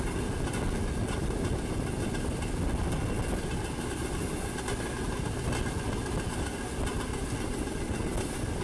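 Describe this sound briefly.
Small motorized rail trolley running along a narrow-gauge track: steady loud running noise of the engine and wheels on the rails, with occasional short knocks.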